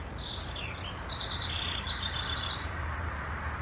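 A songbird singing faintly: a quick string of chirps and short trilled notes that ends about three seconds in. A faint steady low hum lies underneath.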